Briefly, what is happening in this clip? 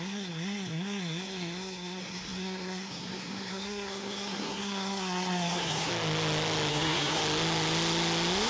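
Modified diesel pickup pulling a sled at full throttle.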